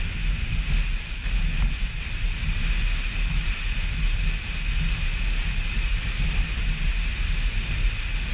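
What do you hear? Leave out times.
Wind rushing over the microphone of a camera mounted outside a moving car, a steady loud rush with low buffeting rumble underneath.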